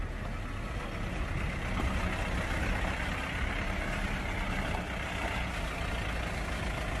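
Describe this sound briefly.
Truck's diesel engine running steadily, a continuous low engine rumble with no speech.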